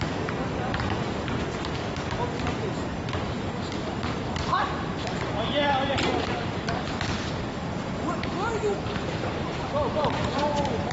Soundscapes > Urban
People playing hoops at the park
Three different groups of people, some closer than others, playing hoops on a basketball court at Seward Park
recording, basketball, field, park, walk, hoops